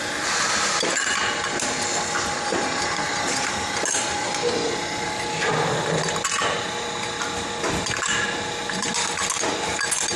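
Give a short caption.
Small metal parts clicking and clinking against each other and against the metal rails and fixture of an automatic loading machine, over a steady machine hum.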